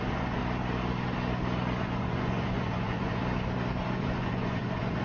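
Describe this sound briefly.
Farm tractor engine running at a steady pace as it tows a trailer, a constant low drone with an even rush of wind and road noise over it.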